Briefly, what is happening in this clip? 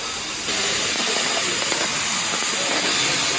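Steam locomotive letting off steam.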